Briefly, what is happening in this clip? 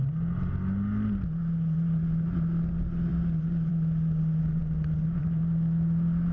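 Radical SR3 SL's turbocharged four-cylinder engine heard from on board the car.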